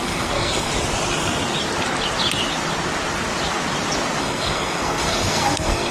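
Outdoor ambience: faint bird chirps over a steady background hiss, with two sharp clicks about three seconds apart.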